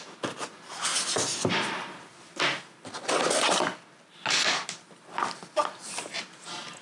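Cardboard box and paper packing being handled as the contents are taken out: irregular rustling and scraping with several light knocks and clicks.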